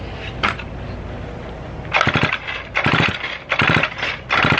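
Two-stroke engine of a 1950s David Bradley chainsaw being pull-started, its recoil starter yanked four times in quick succession about a second apart after a single knock. The engine turns over without catching while fuel is drawn through the freshly rebuilt carburetor.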